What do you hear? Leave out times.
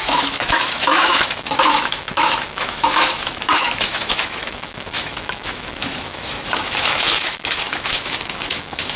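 Newspaper crinkling and rustling in irregular bursts as a Pembroke Welsh Corgi puppy steps and scrabbles over the sheets.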